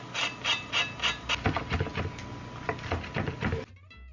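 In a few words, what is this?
knife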